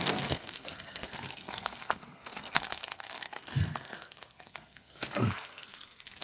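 Plastic shrink-wrap crinkling and tearing as it is peeled off a DVD case.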